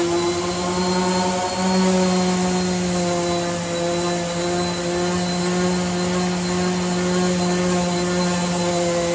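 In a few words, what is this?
orbital sander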